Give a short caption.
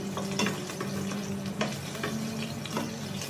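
Cubed potatoes sizzling in butter in a non-stick frying pan, with a wooden spoon stirring them and knocking and scraping against the pan again and again.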